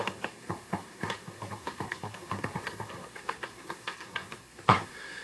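Small parts being handled and fitted at the pitch fader board of a Technics SL-1200 turntable chassis: a quick run of small irregular clicks and taps. About a second before the end comes one sharp click that rings briefly.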